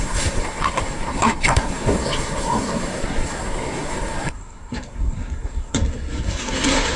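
Metal door latch on a truck's box body being flicked off and the door handled: a few sharp clicks and knocks over a steady rushing noise. About halfway through the sound drops to a quieter low rumble with scattered knocks.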